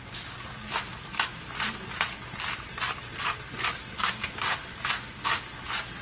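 Olde Thompson black pepper grinder being twisted, grinding peppercorns in short, even strokes, about two to three a second.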